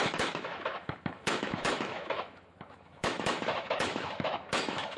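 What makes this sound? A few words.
handgun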